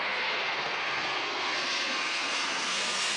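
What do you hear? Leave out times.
Boeing 777-236ER jet airliner passing low overhead on final approach with its landing gear down.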